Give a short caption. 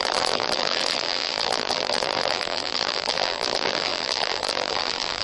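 Aerial fireworks display.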